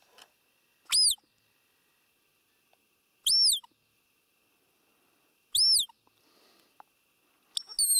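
Roe deer call (hand-blown squeaker) sounded four times about every two seconds, each a short high pip that rises then falls in pitch, the last breaking into a double note sliding down. It imitates a roe doe's call during the rut, to draw a buck in.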